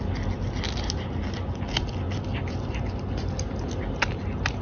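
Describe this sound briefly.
Siamese cat biting and chewing a capelin: irregular small crunching clicks over a faint low hum.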